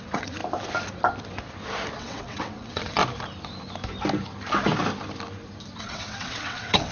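Banana leaves rustling and patting as they are handled and laid flat on a wooden table, with scattered light knocks. Near the end a metal spoon clinks and scrapes in an aluminium bowl, with one sharp clink about six and a half seconds in.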